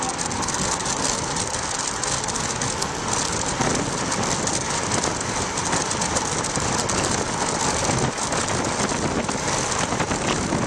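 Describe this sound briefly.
Steady wind rush and road noise on a bicycle-mounted camera's microphone during a fast road-bike descent.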